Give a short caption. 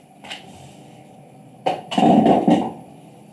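Kittens eating from a clear plastic food tray on the floor: scattered small clicks and taps of chewing and of the tray.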